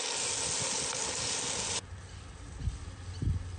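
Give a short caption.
A chef's knife chopping bell pepper on a wooden cutting board, a few sharp strokes.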